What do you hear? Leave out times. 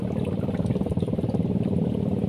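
Small boat engine running steadily at low revs, with faint water sounds around the hull.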